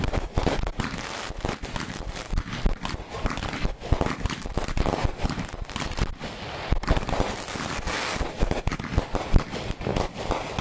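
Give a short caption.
Aerial fireworks bursting overhead one after another in a continuous barrage: loud bangs in quick succession mixed with crackling, with no let-up.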